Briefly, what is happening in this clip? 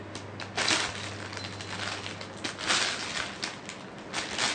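Nylon fabric rustling and crinkling in repeated bursts as a cat squirms about inside a nylon sack toy.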